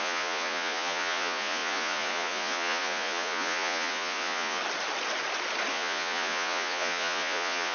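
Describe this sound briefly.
A stream flowing.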